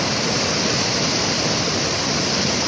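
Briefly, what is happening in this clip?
Muddy floodwater pouring over the crest of a low river dam and churning down its spillway: a steady, unbroken rush of water.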